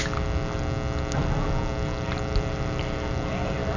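Low steady electrical hum with faint small ticks and trickling as liquid jello is poured from a glass measuring cup into a silicone mold.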